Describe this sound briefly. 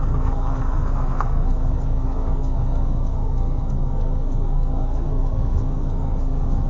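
Car on the road, heard from inside through a dash cam: a steady low rumble of engine and road noise with a faint regular ticking.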